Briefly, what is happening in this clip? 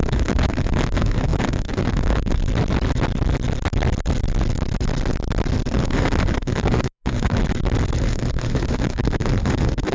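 Heavy wind buffeting on an uncovered camera microphone on a moving Yamaha FZ1 motorcycle, with the bike's inline-four engine running underneath.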